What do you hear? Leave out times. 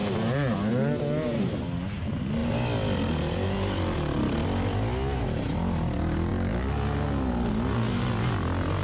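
Several enduro dirt bike engines revving up and down in repeated bursts, as bikes are worked up a steep, rocky climb under load.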